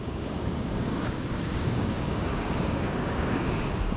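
Ocean surf breaking and washing up a sandy beach, with wind buffeting the microphone. It swells louder right at the start and eases off near the end.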